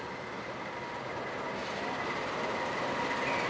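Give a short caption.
A diesel-hauled passenger train rolling slowly past.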